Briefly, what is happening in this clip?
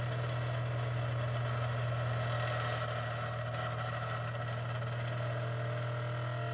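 Vibratory pile hammer on a long-reach excavator driving a steel sheet pile into the ground.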